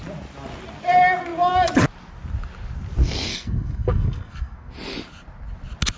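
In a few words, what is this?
bicycle riding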